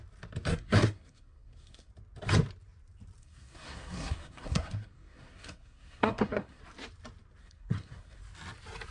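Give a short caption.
Cardboard shipping box being opened by hand: packing tape cut and torn away, with scraping, a few longer rips and many sharp knocks and taps of the cardboard.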